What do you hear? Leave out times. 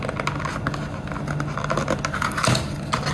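Cardboard boxes and paper inserts being handled and opened: irregular rustling, crinkling and sliding with a few sharp knocks and clicks.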